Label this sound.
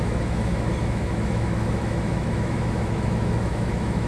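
hand tools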